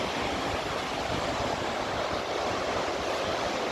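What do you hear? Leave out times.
Fast mountain river rushing steadily over rapids, a constant roar of whitewater.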